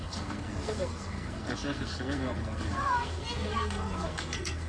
Sat., 30.08.2008, 17:00
children, playground slide, arab men gaming
Berlin, 30 August